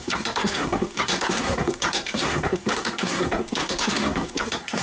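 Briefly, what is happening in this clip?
Hand-lever bench shaper taking a near-final cut on a steel plate: the tool scrapes through the metal with a dense run of rapid small clicks as chips break off.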